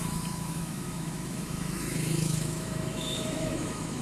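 A road vehicle passing close by, its low hum swelling to a peak a little past halfway and then easing off.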